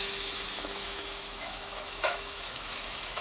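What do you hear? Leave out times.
A T-bone steak sizzling on the hot grate of a charcoal folding grill, just turned over onto its raw side with tongs.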